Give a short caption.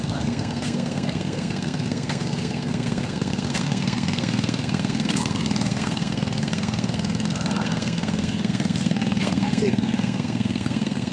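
An engine running steadily with a rapid, even pulse, under indistinct voices.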